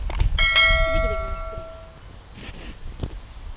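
A couple of light knocks, then an object struck once about half a second in, ringing with a clear bell-like tone that fades away over about a second and a half.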